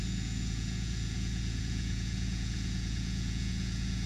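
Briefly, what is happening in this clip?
Truck engine running steadily while it powers the Altec aerial boom, with a thin high whine over it that dips in pitch now and then as the boom moves.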